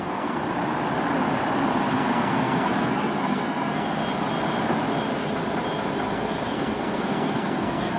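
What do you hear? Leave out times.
Single-deck diesel city bus pulling away and driving past, its engine running under load, with road and traffic noise.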